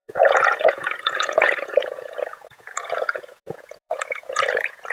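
Underwater bubbling and gurgling picked up through an underwater camera, in irregular crackly bursts with short breaks.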